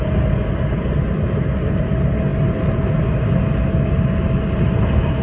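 Chevrolet Spin 1.2 car driving at steady speed: a continuous low drone of engine and tyre noise, with a thin steady hum running through it.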